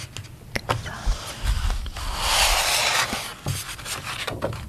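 A page of a large illustrated book being turned: a paper rustle a little past halfway, with light fingertip clicks and rubs on the paper around it.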